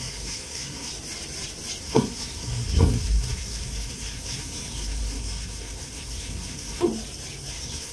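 Shaving brush being swirled in a bowl to whip up shaving cream lather, a steady wet stirring sound, with a few light knocks against the bowl.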